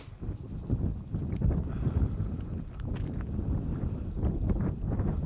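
Light breeze buffeting the camera's microphone: an uneven low rumble with scattered short knocks.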